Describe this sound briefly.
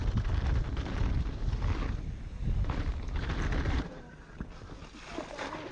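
Wind rumble on an action camera's microphone with tyre and trail noise from a mountain bike riding down a trail at speed.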